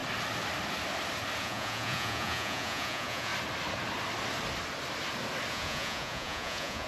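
Steady rushing noise of wind and water around a small boat at sea.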